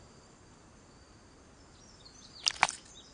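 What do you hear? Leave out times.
Forest ambience: a steady high insect drone with short bird chirps.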